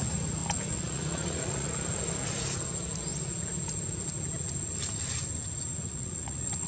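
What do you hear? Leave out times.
Insects droning in a steady high-pitched whine, over a steady low rumble of outdoor background noise, with a few faint brief chirps and clicks.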